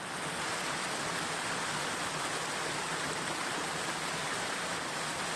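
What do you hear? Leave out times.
Mountain river water rushing over small waterfalls and cascades, a steady hiss.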